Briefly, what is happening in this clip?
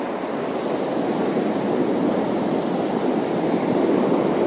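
Sea surf washing on the shore.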